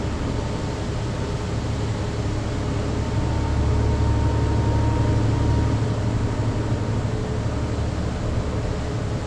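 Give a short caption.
Cabin sound of a 2009 New Flyer D40LFR transit bus under way: the Cummins ISL diesel engine drones steadily over road noise.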